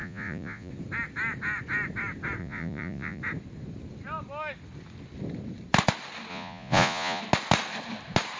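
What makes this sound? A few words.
geese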